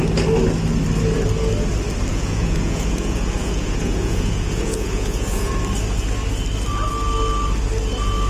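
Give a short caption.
Diesel engine of a Volvo wheeled excavator running steadily.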